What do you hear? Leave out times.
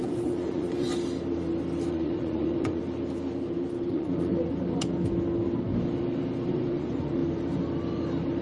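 A steady low hum with a constant pitch, with a few faint scattered clicks over it.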